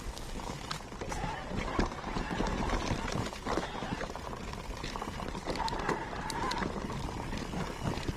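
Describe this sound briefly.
YT Decoy electric mountain bike ridden fast down a dirt forest trail: tyres rolling and bumping over the ground and roots, with many short knocks and rattles from the bike.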